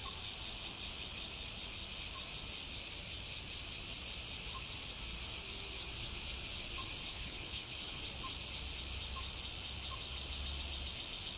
Ln., Sec., Yimin Rd., Xinpu Township - Near the tunnel
Near the tunnel, birds call, Cicadas sound, High speed railway, The train passes through, Zoom H6 XY
Hsinchu County, Taiwan, August 2017